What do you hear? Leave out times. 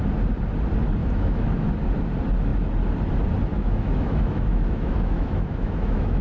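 Steady road noise of a car driving at highway speed through a road tunnel: an even rumble of tyres and engine, heaviest in the low end, with no let-up.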